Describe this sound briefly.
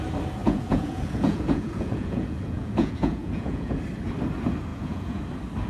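A Nishitetsu 7000-series electric train pulls away: its traction motors give a whine that rises in pitch as it gains speed.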